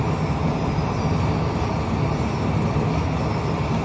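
Wire whisk beating thick gram flour batter in a stainless steel bowl, a steady scraping and stirring over a low background hum.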